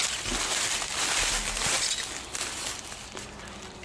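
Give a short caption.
Paracord being pulled and wound around a green wooden bow-saw frame.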